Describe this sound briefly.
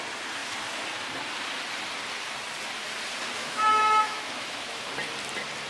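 Steady hiss of rain.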